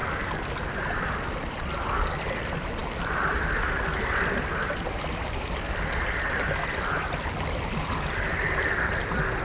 Beselich Niedertiefenbach - night ambience with frogs
frog concert at night, within the village, quite unusual, never heard this here before.
(Sony PCM D50, DPA4060)